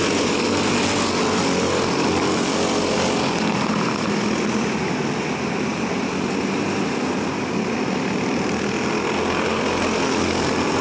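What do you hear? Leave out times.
A pack of dirt-track racing karts with small engines running hard at race speed, a steady engine drone that swells and eases a few times.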